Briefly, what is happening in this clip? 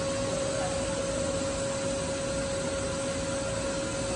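ABA blown film extrusion machine running: a steady rush of air with a constant mid-pitched tone over it, from its blowers and drive motors.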